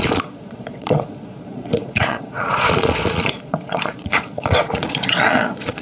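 Close-miked chewing and eating: a run of short wet mouth clicks, with two longer noisy bursts, one at the start and one about two and a half seconds in.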